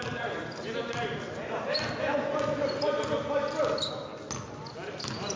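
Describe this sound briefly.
Basketball dribbled and bouncing on a gym court during live play, a run of short sharp bounces mixed with indistinct shouting voices.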